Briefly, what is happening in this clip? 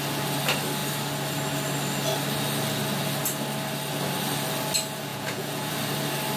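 A steady mechanical hum, with a few sharp knocks and clicks from a knife and chicken carcasses being handled on a granite counter during butchering.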